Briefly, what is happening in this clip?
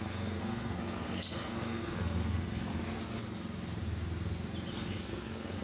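Steady high-pitched insect trilling that runs on without a break.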